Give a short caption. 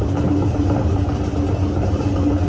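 Metal meat grinder working slime through its screw: a steady mechanical hum with a dense stream of small clicks and rattles.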